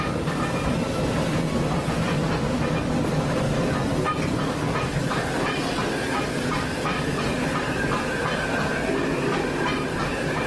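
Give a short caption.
Disneyland Railroad steam locomotive under way, heard from inside the cab: a steady hiss of steam over a fast, continuous clicking and rattling of the running gear and wheels on the track.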